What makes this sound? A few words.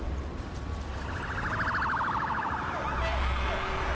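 siren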